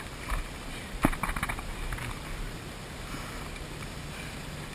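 A few faint clicks and knocks, the clearest about a second in, over a quiet outdoor background.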